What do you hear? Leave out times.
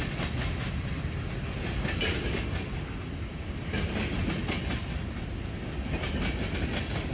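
Empty bulk-grain hopper cars of a freight train rolling past, wheels clacking in a regular rhythm over a steady low rumble.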